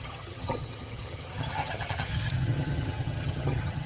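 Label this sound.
vehicle engine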